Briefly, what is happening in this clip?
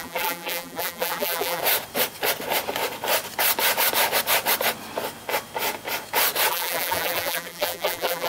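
A wide flat paintbrush brushing lightly over a stretched canvas in quick, regular back-and-forth strokes, blending wet blue paint into the surface. Each stroke is a short, faint scratchy rub of bristles on canvas.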